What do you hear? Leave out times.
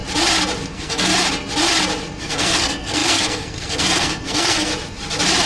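YK160 oscillating granulator running.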